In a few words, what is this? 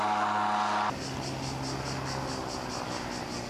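engine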